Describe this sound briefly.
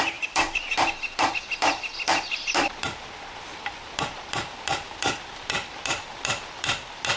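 Small hatchet striking a green wooden stick laid on the ground.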